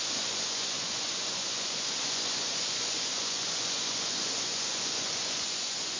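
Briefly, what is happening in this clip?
Waterfall in full flow, water pouring over rock ledges in a steady, unbroken hiss-like rush.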